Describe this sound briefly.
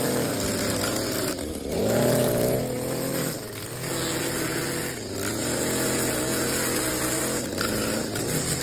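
String trimmer running while cutting grass.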